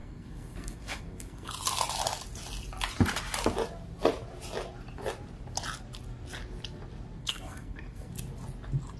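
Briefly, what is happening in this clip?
Close-miked eating of crispy breaded fried fish: irregular crunching bites and chewing, with bursts of crackle scattered throughout.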